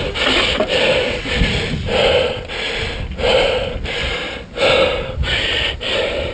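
Heavy, rapid breathing of a climber labouring up the steep granite cable route, one breath after another with short gaps, about one and a half breaths a second.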